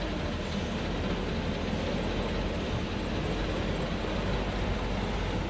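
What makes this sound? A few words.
truck engine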